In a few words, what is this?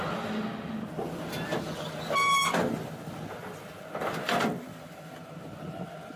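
car engine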